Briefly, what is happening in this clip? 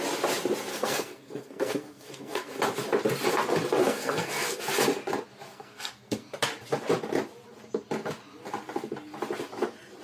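A plastic milk bottle being chewed, pawed and pushed about by a small dog.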